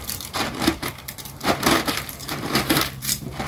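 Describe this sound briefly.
Brittle dried zucchini strips rustling and crackling as they are handled and pressed into a steel pot.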